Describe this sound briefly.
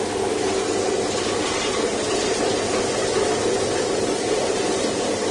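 Betel nut (supari) cutting machine running: a steady mechanical whir with a constant hiss, even in level throughout.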